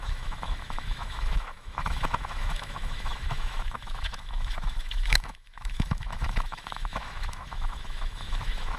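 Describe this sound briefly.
Mountain bike ridden fast down a dirt singletrack: a steady rumble of tyres on the trail with constant rattling and clicking of the bike over bumps, and wind buffeting the microphone.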